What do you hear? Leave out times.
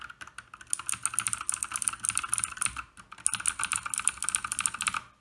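Typing on a White Shark Spartan tenkeyless mechanical keyboard with Outemu Blue clicky switches.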